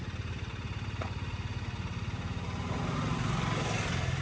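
Compressed-air rig pumping old brake fluid out through a tube: a steady motor-like chugging with rapid even pulses and a hiss. It grows louder in the last second or so, then cuts off suddenly just before the end.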